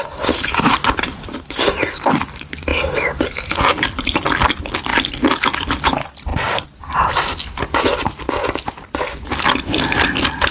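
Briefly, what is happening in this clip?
Close-miked eating sounds: wet chewing and smacking of spicy, cheesy shellfish meat, with many sharp mouth clicks packed close together.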